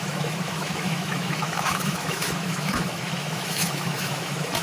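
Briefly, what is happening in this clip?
Steady trickling of a small forest stream, with a handful of sharp separate knocks from a machete striking wild banana trunks.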